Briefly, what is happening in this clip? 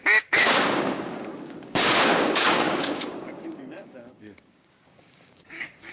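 Ducks quacking continuously, many calls in quick succession.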